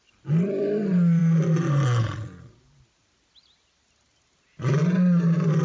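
Male lion roaring: two long roars, one about half a second in and another starting about four and a half seconds in, each rising briefly in pitch and then sliding lower.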